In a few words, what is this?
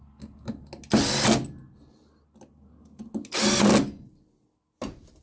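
cordless drill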